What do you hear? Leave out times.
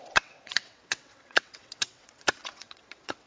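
Knife blade chopping a green stick into a point.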